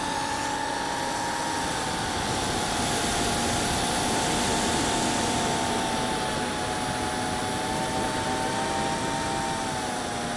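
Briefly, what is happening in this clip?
ZMR 250 mini quadcopter's brushless motors and propellers whining, heard from its onboard camera.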